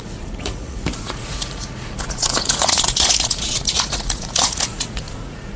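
Foil wrapper of a trading-card pack crinkling and tearing as it is opened: a few light clicks first, then a dense crackle about two seconds in and a couple of sharp crinkles a second or so later.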